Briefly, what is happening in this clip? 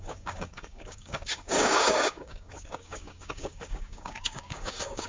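Close-miked eating of noodles.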